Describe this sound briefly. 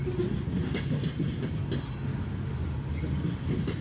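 Covered hopper cars of a grain train rolling past, their wheels clicking over rail joints, over a steady low rumble from the lead diesel locomotives pulling away under power.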